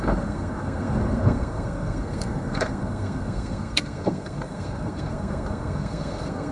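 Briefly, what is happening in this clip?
Car being driven, a steady low rumble of engine and tyres.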